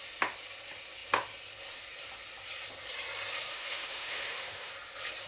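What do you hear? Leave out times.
Bottle gourd and potato pieces sizzling in masala in an open aluminium pressure cooker as a spatula stirs them.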